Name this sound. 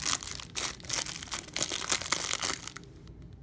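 plastic wrapper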